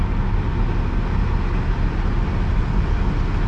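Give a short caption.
Heavy diesel engine of a Grove mobile crane running steadily under load while it holds the chiller.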